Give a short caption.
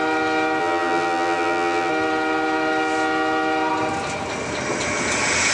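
F40PH-2 diesel locomotive's multi-chime air horn heard from inside the cab: a long blast, a brief short toot.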